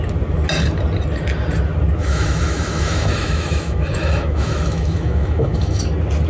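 Fork cutting into a crisp baked puff-pastry crust on a ceramic plate: one sharp click about a second in, then faint scraping, over a steady low hum.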